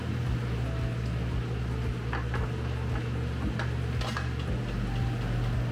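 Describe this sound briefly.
Aquarium electric air pump humming steadily, a bit noisy, with a few sharp plastic clicks as the lid of a canister filter is worked loose.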